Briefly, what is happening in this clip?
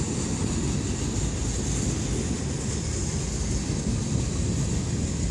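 Freight train cars rolling past close by: a steady rumble of wheels on the rails, with a constant high hiss over it.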